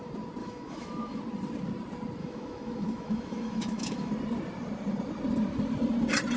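Steady mechanical rumble of running machinery with a constant hum, broken by a couple of sharp clicks about four seconds in and a short rattle of clicks near the end.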